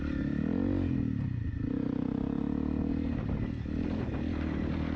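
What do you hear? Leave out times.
Honda CRF250 Rally's 250 cc single-cylinder four-stroke engine, fitted with an FMF Powercore 4 exhaust, running under way on a dirt trail, its pitch rising and falling as the throttle is worked.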